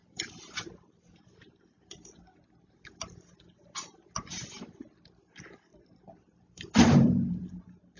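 Eating at the table: a metal fork clicking and scraping against a plate, with chewing sounds between the clicks. About six and a half seconds in comes one louder, fuller sound lasting about a second.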